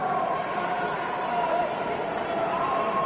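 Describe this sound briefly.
Busy sports-hall din of many voices talking and calling.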